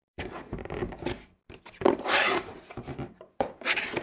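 Cardboard product box being opened by hand: its end flaps are pried and pulled open, making several spells of cardboard rubbing and scraping with a couple of sharp ticks, loudest about two seconds in.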